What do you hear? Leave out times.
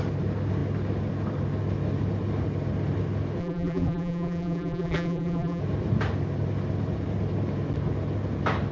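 Indesit IDC8T3 condenser tumble dryer running: a steady motor hum with irregular clicks and knocks from the load tumbling in the drum.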